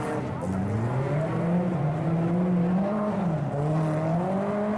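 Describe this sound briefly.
A classic rally car's engine revving hard and falling back again and again as it is driven around a dirt course.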